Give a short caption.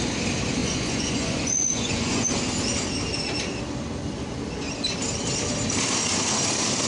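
TEP70 diesel locomotive running and rolling past on the rails as it moves up to couple onto a passenger train. Its 16-cylinder diesel engine is running.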